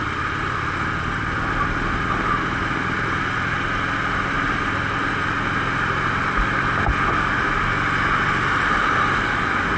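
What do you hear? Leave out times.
Motorcycle at cruising speed: steady wind and road noise over the Harley-Davidson SuperLow's V-twin engine running evenly.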